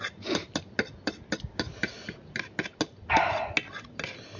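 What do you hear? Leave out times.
Metal fork clicking and scraping against a plate in many quick, irregular strokes, with mouth sounds of eating in between.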